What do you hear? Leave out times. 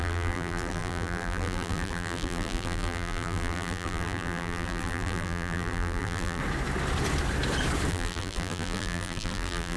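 Four-wheel-drive vehicle's engine running at low speed over a rough, rocky off-road track, heard from inside the cabin as a steady low rumble, with scattered knocks and rattles from the body jolting over rocks.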